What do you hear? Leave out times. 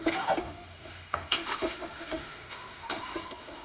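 Metal spoon scraping and knocking against the sides of a metal kadai as mutton in masala is stir-fried, in irregular strokes, with a steady sizzle from the masala frying in the oil.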